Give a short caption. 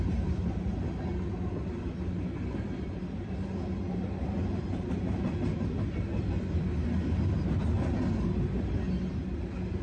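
Freight train of open-top hopper cars rolling past close by: the steady rumble and clatter of steel wheels on the rails, growing louder and softer in slow waves as the cars go by.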